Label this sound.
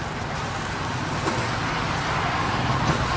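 traffic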